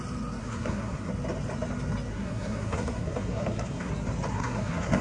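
Heavy diesel engine running steadily at idle, with a few faint knocks and one brief louder knock near the end.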